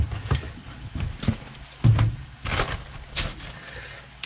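Hands capping a plastic breadcrumb canister and sealing a plastic zipper bag: scattered rustles, clicks and soft knocks, with a dull thump about two seconds in.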